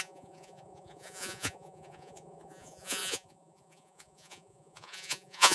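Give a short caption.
Hard plastic toy cases and their contents being handled and opened.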